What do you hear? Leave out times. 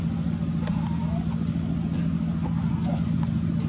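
Steady low hum of a running engine, with a few faint short calls and scattered light clicks over it.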